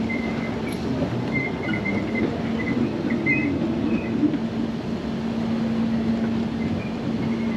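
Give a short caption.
Airport terminal ambience.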